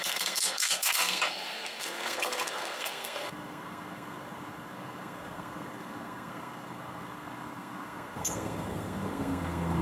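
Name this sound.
metal clinking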